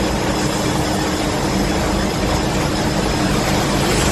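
A steady engine-like hum under an even hiss, the hiss growing a little louder near the end.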